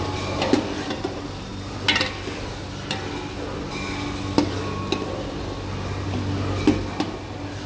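Chicken pieces frying and sizzling in an aluminium pot while a metal ladle stirs them, knocking sharply against the pot about five times.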